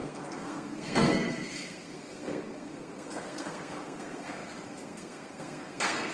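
A thin 0.8 mm cold-rolled steel sheet blank being handled and laid onto a press die. The sheet flexes loudly with a metallic ring about a second in, then scrapes and knocks against the steel die as it is slid into place near the end, over a steady machine hum.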